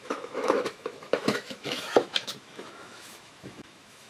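Cardboard box being opened by hand and its contents handled: a run of light, irregular scrapes, clicks and rustles lasting about three seconds.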